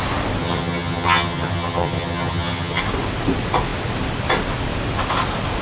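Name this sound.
wooden frame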